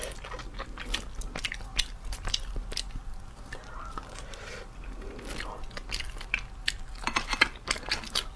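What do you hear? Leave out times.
Close-miked cracking and crunching of cooked lobster shells being pulled apart by hand, with biting and chewing of the meat, in irregular crackles.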